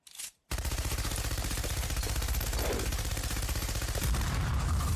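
Machine gun firing one long continuous burst of rapid shots, starting about a second in.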